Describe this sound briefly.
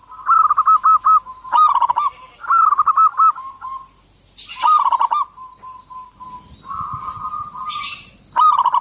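Zebra dove (perkutut) cooing.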